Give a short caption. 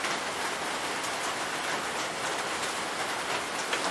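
A steady rushing noise with scattered light clicks and taps of small metal tools and parts being handled on a steel-topped workbench.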